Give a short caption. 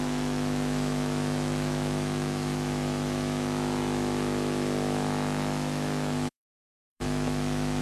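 Steady electrical hum over hiss, with no other sound, typical of the soundtrack of a silent ciné-film transfer.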